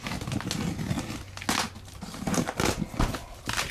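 A taped cardboard box being torn open by hand: cardboard and packing tape crinkling and scraping as the flaps are pulled back, with a few sharp snaps in the second half.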